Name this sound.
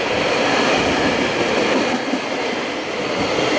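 freight train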